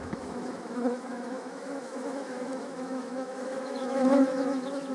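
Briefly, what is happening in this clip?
Honeybees buzzing over an open hive: a steady hum whose pitch wavers slightly. A few sharp knocks as the wooden hive frames are handled.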